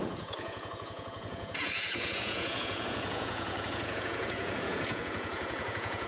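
Motorcycle engine running, getting louder about one and a half seconds in and then holding steady.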